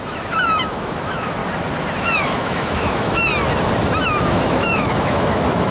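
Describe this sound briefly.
Seagulls calling, many short falling cries, over a steady rush of sea surf, faint and swelling up slowly from silence.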